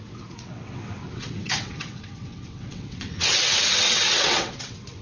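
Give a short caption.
Cordless power ratchet running in two bursts.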